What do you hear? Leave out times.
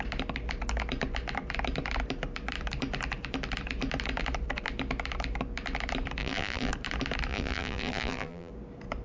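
Fast, steady typing on a KBD67 Lite mechanical keyboard with lubed Glorious Panda tactile switches, C3 stabilizers and stock case foam, under thick PBT keycaps.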